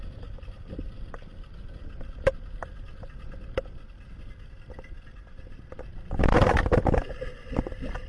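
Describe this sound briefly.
Underwater sound picked up by a diver's camera: a steady low rumble with scattered sharp clicks.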